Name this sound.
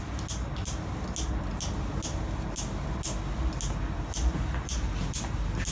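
kitchen utensil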